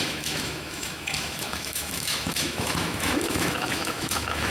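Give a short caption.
A horse's hooves trotting on the sand footing of an indoor arena.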